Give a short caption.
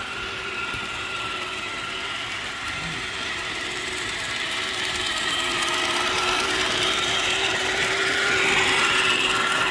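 Battery-powered O-gauge toy train running around the track, its geared motor whining and its wheels clattering over the rails.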